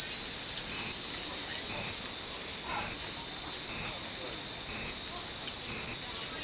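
A steady, loud, high-pitched drone of summer cicadas, with hanging metal wind chimes (fūrin) ringing faintly now and then.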